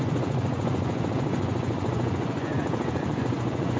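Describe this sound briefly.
Robinson R44 helicopter's engine and rotor running steadily at a constant level, with a fine, rapid, even beat throughout.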